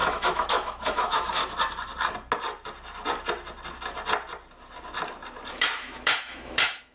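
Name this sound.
spokeshave and mallet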